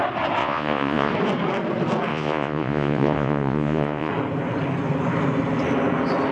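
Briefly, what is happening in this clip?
Dassault Rafale's twin Snecma M88 jet engines, in afterburner, running loud and steady during display manoeuvres.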